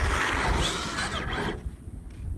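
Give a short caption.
Electric motor whine of a Traxxas RC car on asphalt. It swells as the car comes close.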